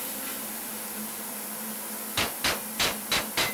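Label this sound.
plasma cutter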